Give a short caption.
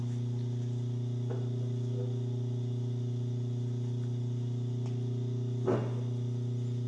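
Old Atlas metal shaper: a steady electric hum with a few sharp metallic clinks as the work clamps are changed.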